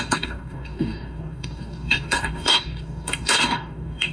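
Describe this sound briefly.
Wooden spoon scraping the inside of a paper side cup of mashed potatoes, with chewing and mouth sounds between scoops.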